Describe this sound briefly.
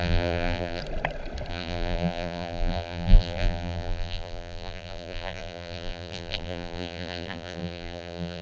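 Underwater sound picked up by a GoPro in its waterproof housing while snorkeling: muffled sloshing and rumbling of moving water, with scattered sharp clicks.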